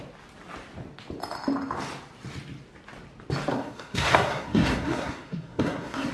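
Footsteps crunching and scraping over rubble and litter on a floor, with a short ringing clink about one and a half seconds in.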